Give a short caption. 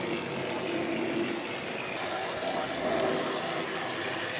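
Tri-ang TC Dock Shunter model locomotive running on its track, a steady small electric motor hum with the rattle of its plastic wagons and wheels over the rails, swelling slightly now and then as the train comes nearer.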